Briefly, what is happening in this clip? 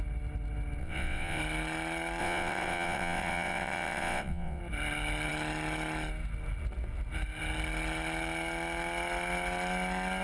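VW Golf R's turbocharged 2.0-litre four-cylinder through a Borla aftermarket exhaust, driven hard.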